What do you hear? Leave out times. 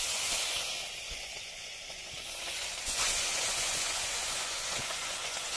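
Fish pieces sizzling as they fry in hot oil in an aluminium kadai, turned with a metal spatula.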